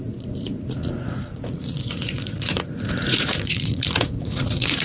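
Plastic wrap on a VHS tape being crinkled and torn by hand: irregular crackles that grow denser and louder toward the end, with one loud rip near the end.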